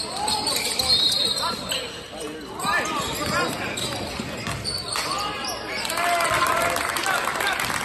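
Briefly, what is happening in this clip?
Basketball game on a hardwood gym floor: a ball bouncing as it is dribbled, short sneaker squeaks, and voices calling out across the gym.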